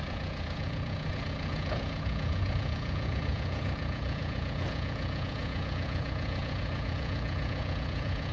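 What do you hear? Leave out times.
John Deere 410L backhoe loader's diesel engine running steadily, with several sharp clunks as the loader arms and bucket are worked.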